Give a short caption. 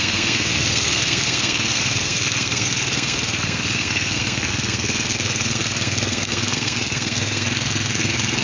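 Motorcycle engine running steadily at low road speed.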